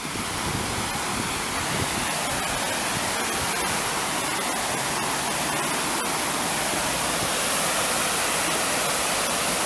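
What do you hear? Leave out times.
Water pouring over a river weir, a steady rush of white water.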